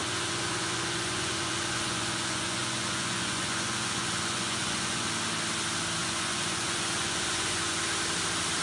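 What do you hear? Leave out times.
A Ryko Soft Gloss Maxx car wash running: a steady machine hum under the hiss of water spray.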